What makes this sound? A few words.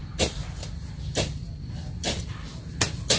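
hand tool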